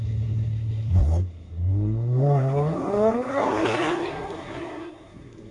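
BMW 340i's B58 turbocharged inline-six engine idling, then revved. After a short blip the pitch climbs over about two seconds, holds briefly and falls back toward idle.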